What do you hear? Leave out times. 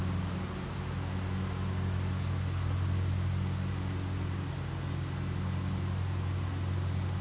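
Insects trilling steadily in a high, evenly pulsing band over a low, steady hum, with a few short high chirps scattered through.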